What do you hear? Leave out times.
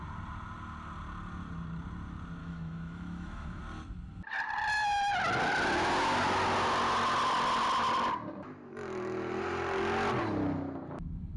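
Rally car's engine running hard up a mountain road, heard through an outside-mounted camera with wind rush.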